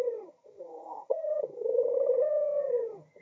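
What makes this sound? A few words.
dove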